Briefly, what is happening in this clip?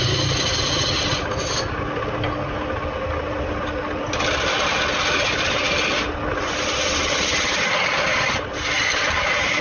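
Electric wood lathe running with a steady hum while a long-handled turning tool scrapes and cuts a spinning red-wood vase blank.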